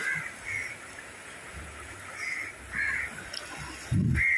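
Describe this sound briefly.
Crows giving a string of short caws over surf washing on the rocks.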